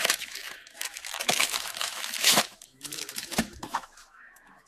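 Foil wrapper of a football trading-card pack crinkling and tearing as it is ripped open by hand, with a couple of sharp clicks as the cards are handled.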